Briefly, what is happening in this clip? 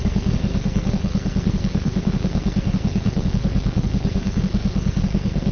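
Steady low buzz and hiss from a blank stretch of videotape playing back, with a thin high whine above it.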